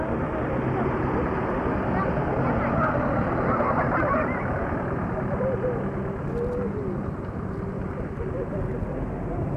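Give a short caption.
Steady motor-vehicle running noise, a low hum.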